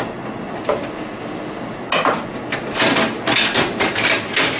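A printer's plastic top cover being worked loose and lifted off by hand: a quick run of clicks and rattles of plastic parts, starting about one and a half seconds in.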